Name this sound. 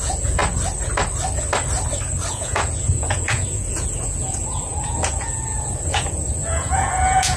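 marble gun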